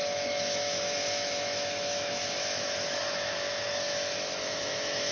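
A bank of VRF air-conditioning outdoor units running: the steady whoosh of their large top fans with a steady hum through it.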